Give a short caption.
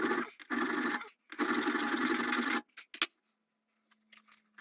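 Hand file scraping back and forth in a dovetail notch cut into a steel rifle barrel, cutting the seat for a front sight.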